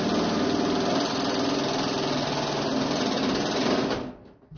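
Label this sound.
power tool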